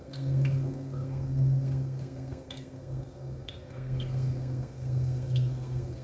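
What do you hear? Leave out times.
Hot oil sizzling in an electric deep fryer with dough balls for mikate frying in it, while more dough is dropped in by hand. A few sharp clicks and knocks break in, over a low hum that swells and fades.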